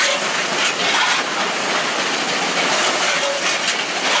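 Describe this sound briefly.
Cab noise of a class 19D steam locomotive on the move: a steady loud rush from the open firebox and the working engine, with scattered knocks and scrapes.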